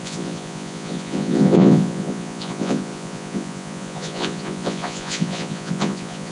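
Gear being handled at a canoe on the shore: one loud knock about one and a half seconds in, then scattered lighter knocks and clicks.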